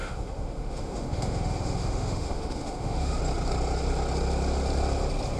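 Yamaha R15 single-cylinder sport motorcycle running at a steady cruise, its engine drone mixed with wind rushing over the helmet-mounted microphone; a deeper low rumble swells for about two seconds midway.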